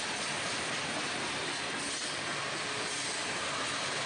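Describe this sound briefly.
Freight train cars rolling past close by: steady wheel-on-rail noise and clatter.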